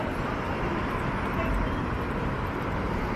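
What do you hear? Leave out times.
City street traffic.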